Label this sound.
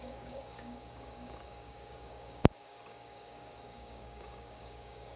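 hum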